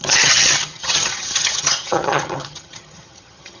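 A deck of oracle cards being shuffled by hand: one brisk burst of cards rattling together, lasting under a second, then quieter rustling as the deck is squared up.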